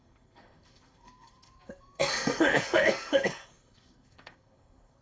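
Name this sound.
cough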